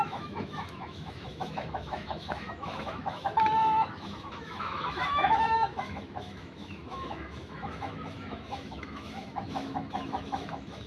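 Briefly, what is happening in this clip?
Chickens clucking in short calls scattered through, with a rooster crowing now and then.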